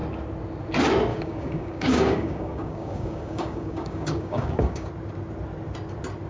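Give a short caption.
Cordless power driver tightening bolts in short runs.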